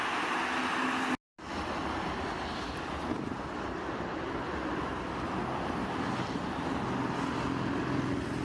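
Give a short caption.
Boeing 737-800's CFM56-7B jet engines running at takeoff thrust during the takeoff roll on a wet runway: a steady, loud rush with a low drone underneath.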